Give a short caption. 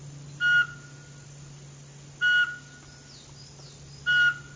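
Eurasian pygmy owl singing.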